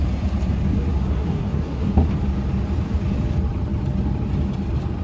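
Diesel engine of a tracked site machine idling with a steady low drone, with a single knock a little over one and a half seconds in.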